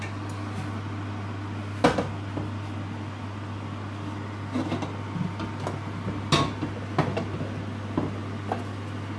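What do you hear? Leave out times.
A steady low electrical hum runs throughout.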